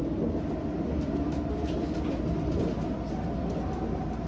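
Inside a Chiba Urban Monorail car, a suspended monorail on rubber tyres, while it runs along its overhead track: a steady low running rumble with a few faint rattles.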